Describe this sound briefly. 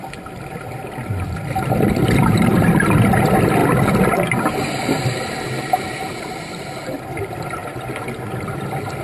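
A scuba diver's regulator breathing underwater.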